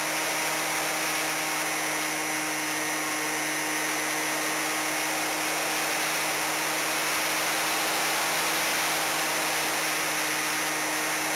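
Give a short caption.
Electric motor of a Zoom RC model plane running with a steady whine over a loud rushing noise.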